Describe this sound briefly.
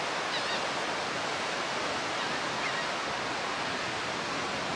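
Steady rush of breaking ocean surf in big waves.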